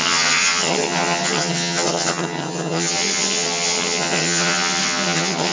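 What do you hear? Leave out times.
Rally cars driven hard past the roadside, one after another: turbocharged engines revving up and dropping back through gear changes, with tyre noise.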